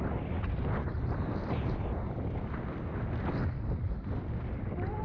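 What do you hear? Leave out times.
Wind buffeting the microphone over a steady low rumble during a mountain-bike ride, with faint voices in the mix.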